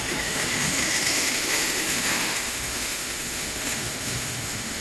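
Steady background hiss of a large indoor hall, even and unbroken.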